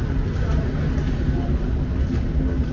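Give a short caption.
Steady low rumble of city traffic on a wet street in the rain, with faint scattered ticks above it.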